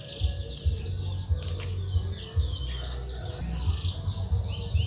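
Small birds chirping in a dense run of short, high, quickly repeated notes, over a low uneven rumble of wind or handling on the microphone.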